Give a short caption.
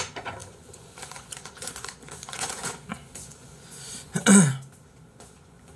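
Paper tissue crinkling and rustling as it is pulled out and handled, with scattered small clicks.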